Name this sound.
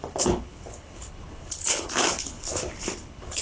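plastic wrap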